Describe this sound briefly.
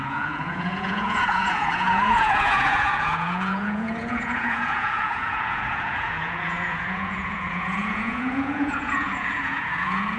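Toyota Chaser JZX100's straight-six engine revving up and falling back again and again as the car drifts, with its tyres squealing throughout.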